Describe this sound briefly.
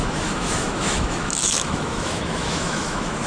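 Steady rush of flowing creek water.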